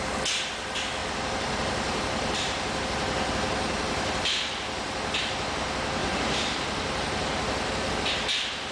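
Hull-painting machinery running steadily with a constant hum, broken by short high hissing bursts every second or two, typical of engine-driven equipment and an airless spray gun being triggered on a ship's hull.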